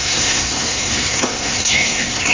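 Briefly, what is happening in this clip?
Chopped onions and a whole tomato sizzling in hot oil in a black kadhai while a steel spatula stirs them.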